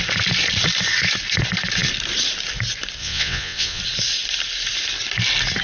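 Hockey skate blades scraping and carving on outdoor ice, a steady hiss that is strongest in the first half, with hockey sticks and puck clacking throughout, heard close up from the skating player's helmet.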